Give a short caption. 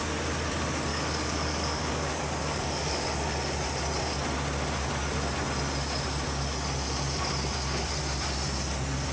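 Truck engine and road noise heard from inside the cab while driving: a loud, steady low drone with rumble.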